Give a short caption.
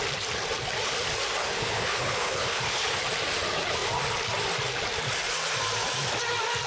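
Rushing water of a shallow rocky stream.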